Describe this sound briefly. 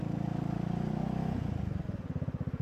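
Gilera Runner VXR 200 scooter's single-cylinder four-stroke engine heard from the rider's seat while riding in city traffic, speeding up and easing off.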